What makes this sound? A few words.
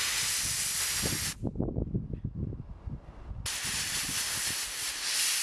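soda blaster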